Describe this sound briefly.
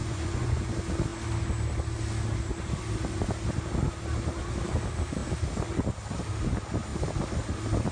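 Longtail boat's engine running steadily at speed, a loud low drone, with wind rushing over the microphone.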